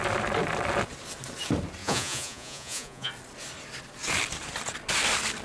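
A wood fire crackling in a Russian oven under a cast-iron pot, cut off after about a second. Then a few light knocks and the rustle of a paper napkin being spread in a birch-bark bread basket, loudest about five seconds in.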